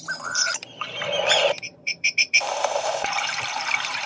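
Built-in nature-sound alarm tones of an alarm clock lamp playing through its small speaker as they are stepped through: short chirping calls and a few quick pulses over a steady rushing hiss, with brief breaks where one sound gives way to the next.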